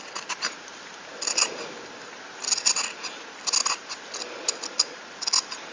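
Scissors snipping through nylon tights fabric, in short runs of a few quick snips each, coming about once a second.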